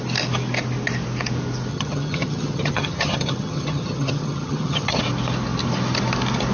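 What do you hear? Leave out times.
Scattered light clicks and taps of fingers pressing a cut piece of screen mesh against the back of a molded plastic kayak hatch lid, over a steady low hum.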